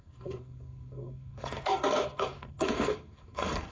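Handling noise: a quick run of sharp clicks and knocks as hard plastic tumblers are set down, with a short rustle of a woven plastic shopping bag near the end.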